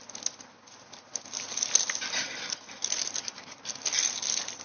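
A plastic bag and glossy printed notebook covers crinkling and rustling as they are handled, in irregular bursts that pick up after about the first second.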